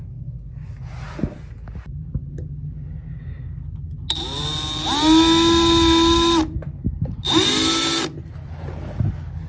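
Electric drill boring a small pilot hole through a boat hull's gel coat and blue painter's tape. It runs in two bursts: the first spins up with a rising whine and holds steady for about two seconds, and a shorter second burst follows a second later.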